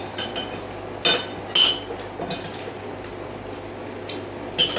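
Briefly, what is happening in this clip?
Scattered sharp clinks of hard objects such as glass or crockery knocking together, about ten in all.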